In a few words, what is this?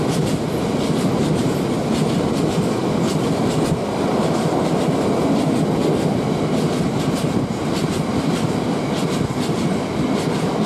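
freight train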